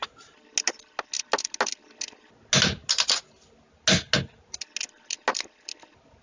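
Irregular metallic clicks and clinks of a long torque wrench, its socket and ratchet head, being fitted onto a brake caliper bracket bolt and worked for tightening to 52 lb-ft.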